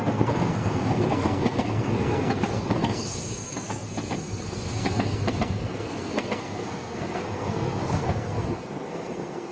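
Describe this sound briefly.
Electric commuter train passing close by, its wheels clicking over rail joints.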